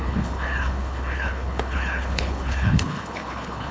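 A bird calling four times: short, falling notes repeated about two-thirds of a second apart.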